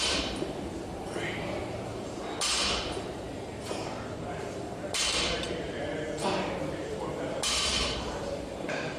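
Loaded barbell with bumper plates set down on a rubber gym floor between deadlift reps: four thuds with a clink, about two and a half seconds apart, with fainter knocks between them as the bar leaves the floor.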